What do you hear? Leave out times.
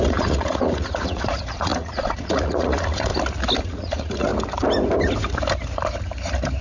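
Dogs and puppies eating from a plastic bucket, with irregular wet lapping, chewing and smacking.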